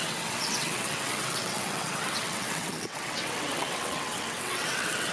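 Street traffic ambience: motor scooter engines running as scooters pass, with people's voices in the background.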